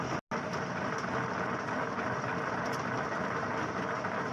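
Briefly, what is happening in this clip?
Concrete pipe-spinning machine running: the steel pipe mould turns on its roller wheels with a steady, loud rumble and a faint motor hum, concrete mix churning inside.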